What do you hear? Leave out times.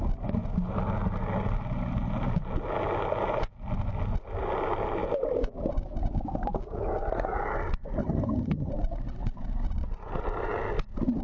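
A boat engine's steady hum.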